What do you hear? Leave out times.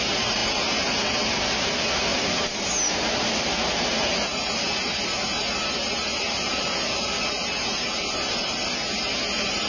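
Vertical band sawmill running and ripping a squared log on its carriage: a loud, steady whir of blade and machinery, with a few brief high squeals that slide downward.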